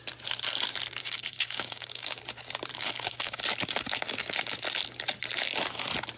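Foil wrapper of a Panini Donruss basketball card pack crinkling as it is torn open by hand: a dense run of irregular crackles.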